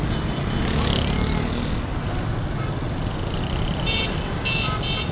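Busy street traffic with motorcycle and van engines making a steady rumble, and a vehicle horn giving four quick toots close together near the end.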